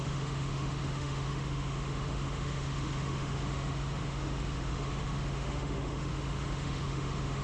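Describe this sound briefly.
Helicopter in flight: a steady, loud drone of turbine and rotor noise with a strong low hum that does not change.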